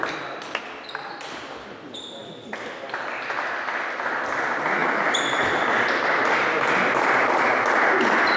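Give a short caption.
Table tennis balls clicking off bats and tables in a sports hall, scattered sharp clicks from several tables, over a steady background of voices and hall noise.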